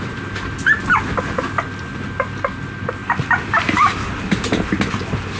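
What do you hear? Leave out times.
Three-week-old poodle puppies whimpering and squeaking.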